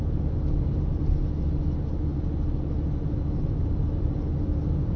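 Steady low road and engine rumble inside a moving car's cabin, with a faint steady hum above it.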